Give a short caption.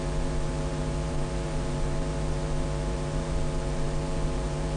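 Steady electrical mains hum: a constant low buzz with many overtones, unchanging in level.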